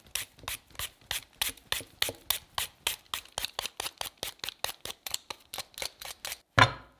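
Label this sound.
vegetable peeler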